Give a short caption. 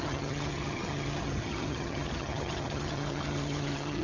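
Four-wheeler (ATV) engine running steadily as it is ridden, its note swelling and easing several times with the throttle.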